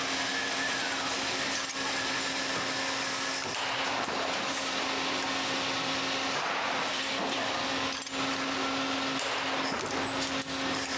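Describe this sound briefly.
Automated wire spring-forming machine running, a steady hum under dense mechanical clatter.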